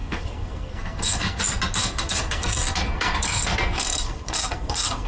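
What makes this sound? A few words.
ratchet wrench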